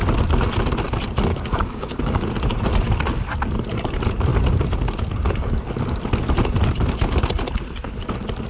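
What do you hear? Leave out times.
Mountain bike riding over a rocky dirt trail: tyres rolling over stone and dirt, with frequent knocks and rattles from the bike over bumps, under steady wind rumble on the microphone.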